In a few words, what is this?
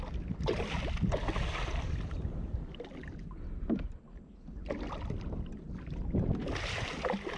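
water splash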